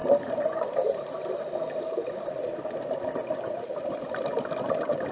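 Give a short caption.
Underwater ambience of a dive.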